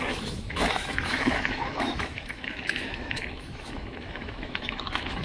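Mountain bike rolling fast down a dirt singletrack: tyres on dirt and leaves, with frequent clicks and rattles from the bike over the rough ground, and wind rumbling on the microphone.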